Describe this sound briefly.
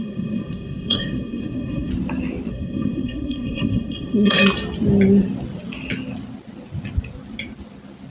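Metal forks clicking and scraping on plates, with chewing, as two people eat baked macaroni with minced meat quickly.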